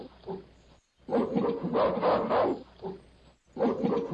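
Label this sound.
gorilla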